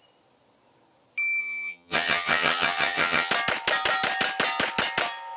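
A shot timer beeps once, then a 2011 pistol fires a fast string of 18 shots in about three seconds, with steel plates ringing under the hits. The steel keeps ringing after the last shot.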